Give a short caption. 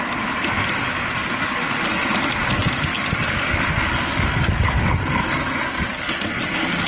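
Close-up running rattle of a 16mm-scale garden railway train, heard from on board.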